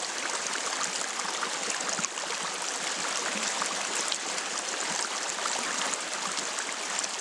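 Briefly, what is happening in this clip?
Shallow, rocky freestone stream running steadily over and between boulders: a continuous, even wash of moving water.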